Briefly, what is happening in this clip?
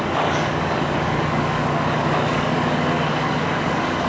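Class 377 Electrostar electric multiple unit running into the platform. A steady running noise carries throughout.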